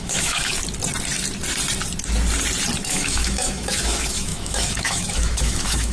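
A bare hand mixing raw chicken in a wet spice marinade in a stainless steel bowl: steady wet squelching and squishing, with frequent small clicks against the steel.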